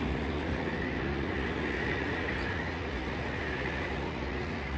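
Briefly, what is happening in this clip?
Jet airliner's turbofan engines running at taxi power: a steady noise with a high whine that swells and fades slightly.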